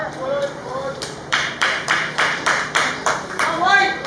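One person clapping hands close by, about nine sharp claps at roughly three a second, after a second or so of shouted voices.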